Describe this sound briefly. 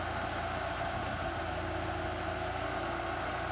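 Bobcat 873 skid steer loader's turbocharged diesel engine running at a steady speed as the machine drives and manoeuvres on gravel.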